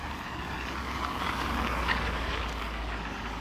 Soundscapes > Urban
Car passing recording 2
Road, Cars, Transport